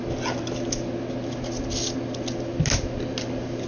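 Light clicks and taps from hands handling cards on a tabletop, with one sharper tap about three seconds in, over a steady electrical hum.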